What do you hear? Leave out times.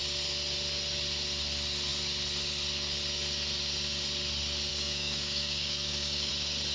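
Self-service car wash foam lance spraying active foam.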